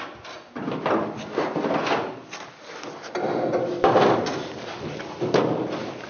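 Loose steel rear body section of a 1956 Chrysler Windsor being handled and set onto the car: a run of irregular clunks, scrapes and rattles of sheet metal on metal, the loudest a little past the middle.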